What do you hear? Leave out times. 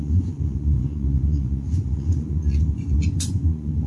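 Metal spoon and fork clinking and scraping against a ceramic plate of rice, a dozen or so sharp, scattered clinks, over a steady low rumble.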